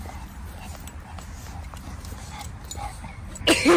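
Steady low rumble of an outdoor microphone, then near the end a short, loud vocal sound falling in pitch.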